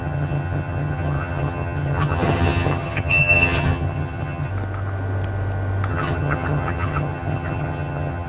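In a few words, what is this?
machine hum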